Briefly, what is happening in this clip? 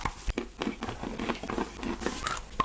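Close-up crunching and chewing of hard, chalky mineral chunks, a dense run of crisp snaps and cracks as pieces are bitten off and ground between the teeth.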